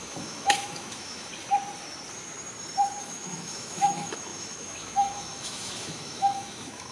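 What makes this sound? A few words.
bird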